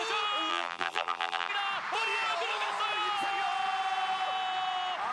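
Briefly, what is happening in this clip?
A television football commentator's excited shouting, with drawn-out held calls over a steady background din, as a goal goes in.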